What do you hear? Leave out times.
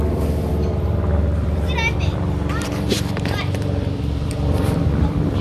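A motor running steadily at one pitch, a low hum throughout, with faint children's voices and a few small clicks over it.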